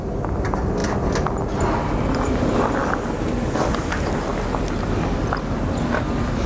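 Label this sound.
impact driver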